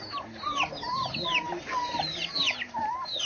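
Rapid high-pitched animal peeping and whimpering calls, several a second, most of them falling quickly in pitch, with lower short whine-like notes among them.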